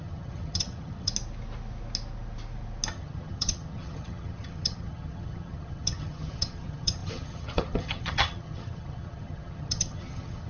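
Computer mouse clicking: about a dozen short, sharp clicks at irregular intervals, with a quick cluster of duller clicks around seven and a half to eight seconds in, over a steady low hum.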